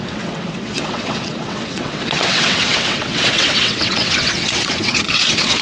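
Pea vines rustling and pea pods being picked by hand. It starts about two seconds in, an irregular rustle with a few small sharp clicks.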